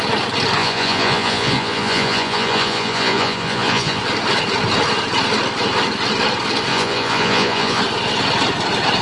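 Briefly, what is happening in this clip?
Small petrol engine driving a multi-purpose grass chopper, running steadily at working speed while material is fed by hand into its hopper.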